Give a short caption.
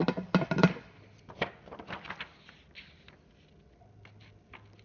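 A sheet of paper being folded, creased and cut with scissors: irregular snips and crinkling rustles, with some sharper clicks.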